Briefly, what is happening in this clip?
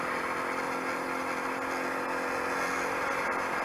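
250 cc quad ATV engine running while the quad is ridden, its note rising and falling a little with the throttle, over a steady noisy rush.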